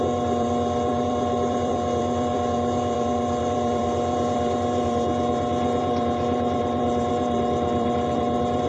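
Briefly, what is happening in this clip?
Vevor mini metal lathe running steadily, its motor and gear train giving a constant hum with a higher whine, as it turns down a tiny nitro engine cylinder sleeve.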